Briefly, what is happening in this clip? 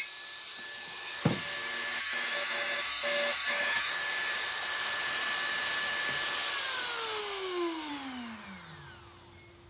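Dremel 4000 rotary tool running with a steady high whine, its grinding bit pressed against a steel tool blade in a string of short gritty grinding strokes as the blade is sharpened.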